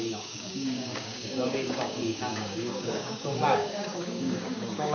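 A man speaking, over a steady high hiss.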